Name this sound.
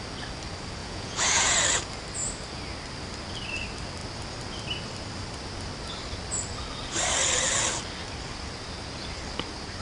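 fishing reel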